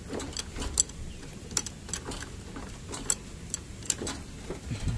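Light metallic clicks, about two a second, from the handle of a truck's cab-tilt hydraulic pump being worked by hand.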